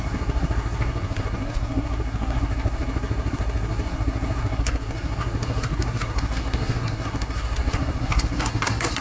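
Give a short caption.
Petrol engine of a portable irrigation water pump running steadily.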